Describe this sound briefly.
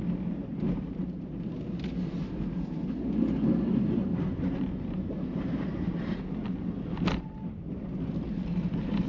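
2019 Ford F-250's 6.2-litre gas V8 running steadily as the truck pushes snow with a Boss DXT V-plow.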